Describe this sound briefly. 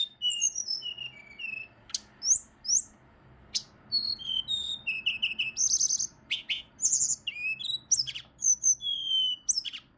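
Hill blue flycatcher (Cyornis whitei) singing.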